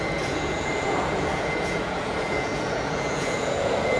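Traxxas TRX-4 RC crawler's electric motor and drivetrain whining, the pitch gliding up and down with throttle, over a steady background hiss and a constant high tone.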